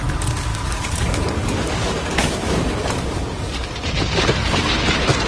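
Dense rain-like pattering over a low rumble. The pattering grows stronger a little after the middle.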